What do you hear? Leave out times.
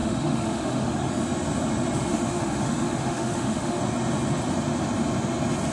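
Brötje gas condensing boiler running on its first firing after the replacement.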